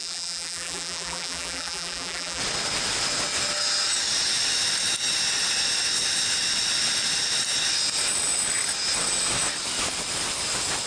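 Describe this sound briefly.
Benchtop band saw running, its blade cutting a wooden axe-handle blank along a curved line: a steady high hiss with a faint whine.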